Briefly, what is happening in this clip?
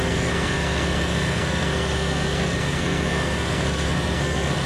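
Light aircraft's piston engine and propeller running steadily in cruise, heard from inside the cockpit as a constant drone.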